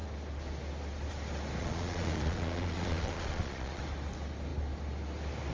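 Small waves breaking and washing up a stony shore, swelling about one and a half seconds in and then easing, over a steady low rumble.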